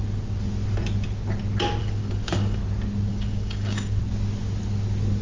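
Scattered light metallic clicks and ticks from a hand-cranked wire-bending jig twisting a spinner's wire loop closed, over a steady low hum. The sharpest click, about two seconds in, rings briefly.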